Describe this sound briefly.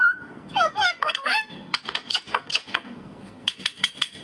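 Indian ringneck parrot giving a rapid string of short squawks and chirps, several of them rising sharply in pitch, mixed with quick clicks of its beak tapping on a plate.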